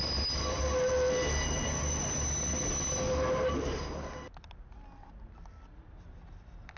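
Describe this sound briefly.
Diesel train running close past the platform, its sound building to a loud rumble with the wheels squealing in several steady high tones.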